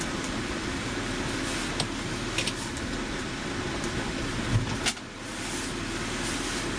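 Car engine running, heard from inside the cabin, with a few light clicks; the sound drops a step about four and a half seconds in.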